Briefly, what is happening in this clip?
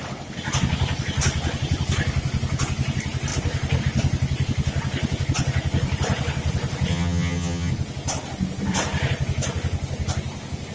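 An engine idling steadily with a low, even throb, with short, high ticks scattered over it.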